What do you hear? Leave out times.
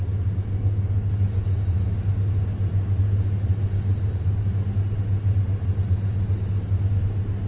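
A car engine idling: a steady, even low rumble.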